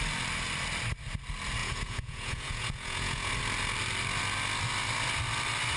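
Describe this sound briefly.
Modified 196cc Honda GX200 single-cylinder four-stroke kart engine at racing speed, its pitch climbing as it revs up on the straights and falling away into the corners several times. Heavy wind buffeting on the onboard microphone.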